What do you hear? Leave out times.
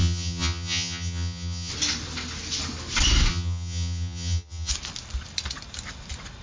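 Several sharp knocks and bangs.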